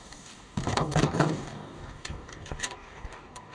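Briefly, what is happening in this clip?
Metal clicks and knocks from hands working the metal shipping lock bracket that holds the power weeder in its crate, being undone so the engine can be lifted out.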